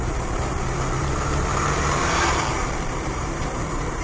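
Steady engine and road noise from a car driving, swelling briefly about two seconds in.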